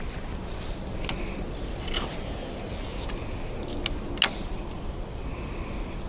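Two sharp clicks about three seconds apart from the baitcasting reel as it is handled, over a faint steady high-pitched hum of insects.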